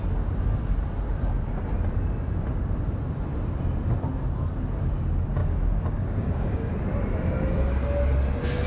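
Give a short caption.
Street traffic at a busy city intersection: cars, taxis and a city bus driving past, with a steady low engine hum under the noise of tyres and engines.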